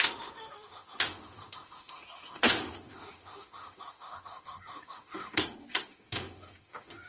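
A flock of heritage chickens clucking softly while they peck at feed, broken by half a dozen sharp knocks and rattles, the loudest about a third of the way in and three close together near the end.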